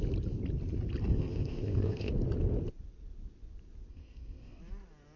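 Water sloshing and splashing around the camera held at the waterline as a small fish is let go by hand in shallow water, a loud low rumble with small splashy clicks that cuts off abruptly about three seconds in. After that it is much quieter, and a wavering pitched sound comes in about four seconds in.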